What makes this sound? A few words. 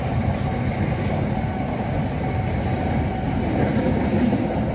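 train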